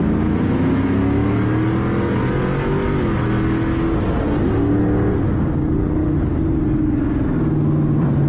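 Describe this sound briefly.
Stadium Super Truck's V8 engine under race throttle, its pitch rising and falling again and again as it accelerates and backs off.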